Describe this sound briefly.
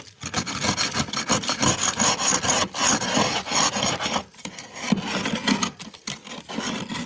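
Metal spoon scraping and gouging thick frost build-up inside a freezer: continuous gritty scraping and crunching strokes.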